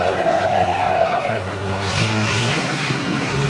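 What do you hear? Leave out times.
Model T Ford four-cylinder engines running, with crowd voices behind.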